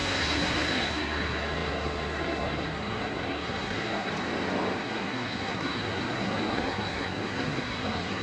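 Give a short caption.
Steady whir of a warship's deck ventilation fans and machinery, with a low hum and a thin high whine.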